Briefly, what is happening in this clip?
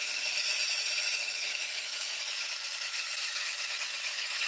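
Metabo WEV 11-125 Quick variable-speed angle grinder with a diamond cutting disc, running free with no load.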